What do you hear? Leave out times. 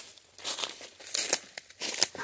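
Rustling and crunching in uneven bursts as the phone rubs against clothing and the walker pushes through dry undergrowth.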